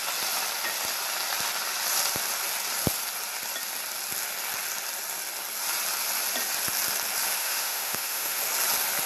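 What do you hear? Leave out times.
Freshly washed mint leaves frying with dried red chilies and coriander seeds in a hot pan. The water on the leaves sizzles off steadily while a spatula stirs, clicking and scraping against the metal pan.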